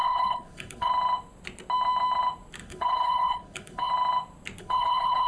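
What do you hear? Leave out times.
East German speech/Morse generator sending Morse code as a beeping tone.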